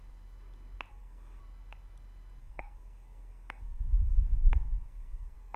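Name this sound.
mouth clicks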